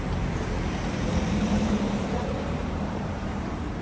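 A car driving past on the street, its engine and tyre noise swelling about one and a half seconds in and then fading away.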